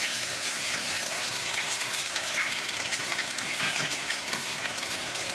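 Eggs frying in hot oil in a frying pan: a steady sizzle full of small crackles and pops.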